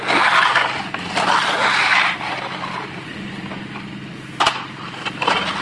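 Metal bull float scraping across freshly poured wet concrete: two long swishing passes in the first two seconds and another near the end. A steady low engine hum runs underneath, and a single sharp click comes a little past halfway.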